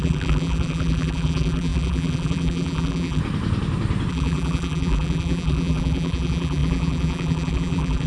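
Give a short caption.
Steady low rumble of wind buffeting the microphone.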